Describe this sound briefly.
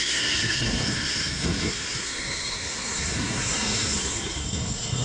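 Eurocopter EC155B's twin turboshaft engines spooling down at engine shutdown, their turbine whine falling steadily in pitch as the main rotor slows.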